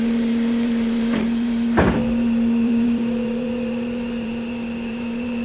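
Coil form bender's drive running with a steady hum. A click comes, then a louder clunk just before two seconds in as the bend starts, and after it a thin whine as the motor rotates the bending leaf through a 90-degree bend.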